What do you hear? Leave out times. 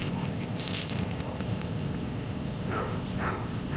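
Small dog being petted up close.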